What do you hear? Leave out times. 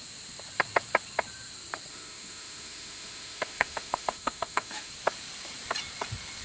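Kitchen knife chopping vegetables on a wooden butcher-block counter: sharp taps in quick runs, with pauses between. A steady high insect drone runs underneath.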